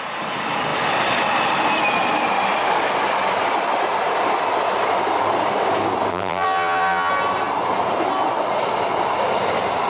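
Diesel-electric CC203 locomotive and its passenger coaches passing close by at speed through a station. The wheel and rail noise builds over the first second and then stays loud and steady. A horn sounds for about a second about two-thirds of the way through.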